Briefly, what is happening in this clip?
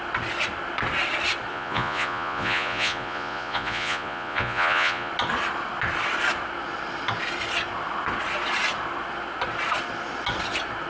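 Steel trowel scraping over dry Grasello Venetian plaster in a steady series of short strokes, spreading gold mica wax across the surface.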